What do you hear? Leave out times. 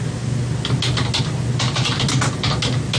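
Typing on a computer keyboard.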